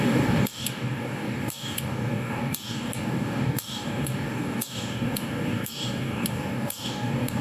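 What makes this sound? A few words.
solenoid valve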